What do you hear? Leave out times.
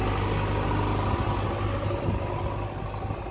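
JCB 3DX backhoe loader's diesel engine running steadily as the machine drives.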